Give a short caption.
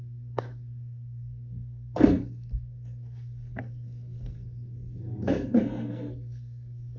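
Golf putter striking a ball on an indoor putting mat.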